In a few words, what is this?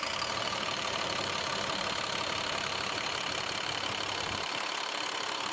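diesel engine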